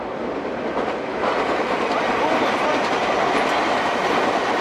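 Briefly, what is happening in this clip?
Passenger train approaching on the tracks.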